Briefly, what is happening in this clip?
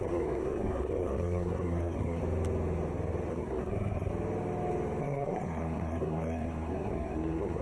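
Engine of a munitions loader running steadily, a low hum.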